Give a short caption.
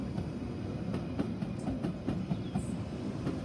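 London Underground Piccadilly line 1973 Tube Stock train pulling out of the platform. Its wheels give a steady rumble over a low hum, with many sharp clicks over the rail joints.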